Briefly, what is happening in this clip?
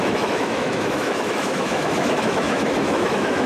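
Freight train passing.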